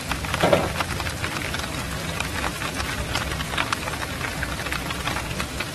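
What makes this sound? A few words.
bamboo poles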